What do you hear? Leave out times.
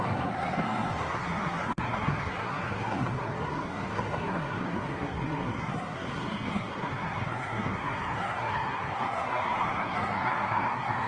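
Jet airliner engines running, a steady loud rush with a whine that slowly shifts in pitch, with wind gusting on the microphone.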